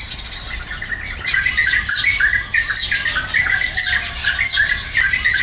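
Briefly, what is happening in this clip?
A flock of oriental white-eyes and sparrows chirping and chattering without pause, with quick runs of sharp, high chips over the chatter.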